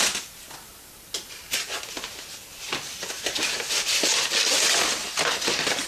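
Cardboard mailer box being torn open: a short rip of the tear strip at the start, then the cardboard flaps pulled back and the box handled, with scattered scrapes, clicks and rustling that grow louder about four seconds in.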